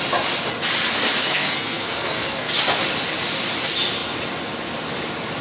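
Hot forging die of an aluminium wheel forging press hissing steadily as steam and flame rise off it, with several sudden louder spurts and a sharp crack near the end.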